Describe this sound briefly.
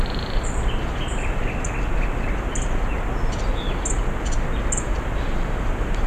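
Steady background hiss of a trail camera's microphone outdoors, with faint, short high-pitched chirps and ticks scattered through, typical of small birds calling.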